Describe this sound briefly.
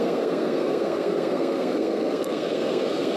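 Steady drone of a single-engine Cessna's piston engine and propeller in flight, heard from inside the cockpit, mixed with airflow noise.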